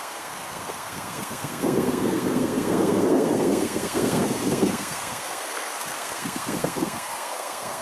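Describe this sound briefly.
Wind buffeting the camera microphone.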